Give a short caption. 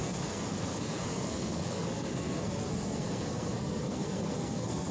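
Heavy Pacific storm surf breaking on offshore rocks: a steady, low rush of noise with no let-up.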